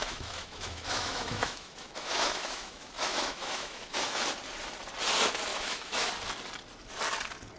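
Footsteps walking through dry fallen leaves, one crunching step about every second.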